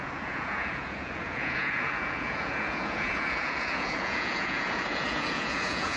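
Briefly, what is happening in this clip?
Jet airliners passing low on approach, one after the other. An Aer Lingus Airbus A320's engines swell and fade with a high whine sliding down in pitch.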